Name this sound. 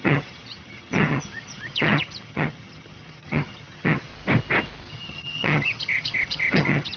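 impacts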